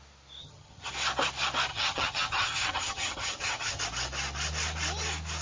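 Hand saw cutting through a wooden board in quick, even back-and-forth strokes, about four a second. It starts about half a second in and stops near the end.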